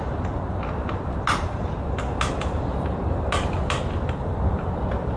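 Scattered faint, sharp clicks of a screwdriver working at the plastic housing of a Lexus GX470 door lock actuator to take it apart, the sharpest about one and a half and three and a half seconds in.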